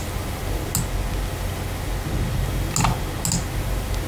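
A few faint clicks of a computer mouse over near silence: one at the start, one about a second in, and two close together about three seconds in.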